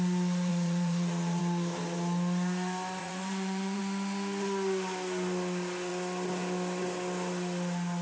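Electric orbital sheet sander running on wooden panels, a steady motor hum with the rasp of sandpaper on wood; its pitch wavers slightly as it is pushed along.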